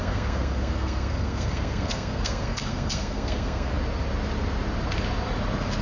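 Steady low rumble of fish-market background noise, with a scatter of sharp ticks and clicks, most of them bunched together in the middle.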